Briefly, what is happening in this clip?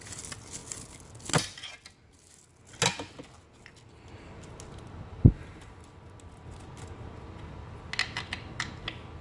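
Hands handling and fitting wheelchair footplates with ankle straps: irregular clicks and light knocks of hard plastic and metal hardware.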